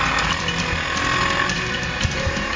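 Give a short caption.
Kawasaki KDX250 two-stroke dirt bike engine running under way.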